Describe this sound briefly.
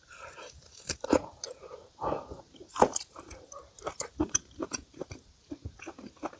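Close-miked chewing and crunching of food, with irregular wet clicks and crisp bites: a person eating with their mouth near the microphone.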